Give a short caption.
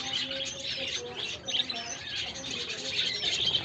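A colony of budgerigars chattering with many overlapping high chirps, with some wing fluttering.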